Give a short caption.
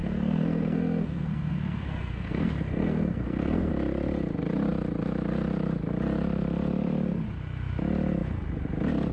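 Dirt bike engine running under throttle while riding a rough grass and dirt trail.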